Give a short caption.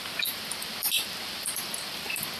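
Light rain falling: a faint steady hiss with scattered short, irregular ticks of drops.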